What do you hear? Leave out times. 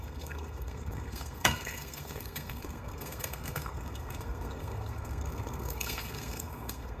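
Fish stock being ladled into a steel soup pot: liquid pouring and splashing, with a stainless steel ladle clinking against the steel pots.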